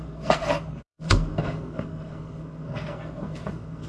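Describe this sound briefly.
Chef's knife slicing raw beef on a wooden cutting board.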